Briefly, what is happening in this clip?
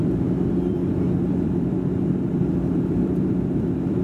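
Steady cabin drone of a Bombardier Dash 8 Q400 turboprop in flight, heard from inside by the wing: a constant hum from its Pratt & Whitney PW150A engines and six-bladed propellers.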